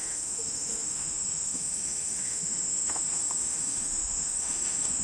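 Steady, high-pitched chorus of insects, a continuous shrill drone.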